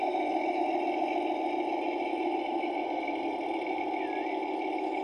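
Garden-railway model diesel locomotive running slowly along the track, a steady mechanical drone.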